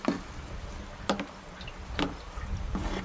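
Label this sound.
coolant jug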